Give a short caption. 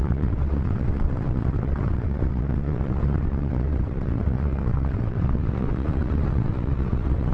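Scooter ride: a steady, loud rumble of wind on the microphone mixed with the scooter's engine and road noise.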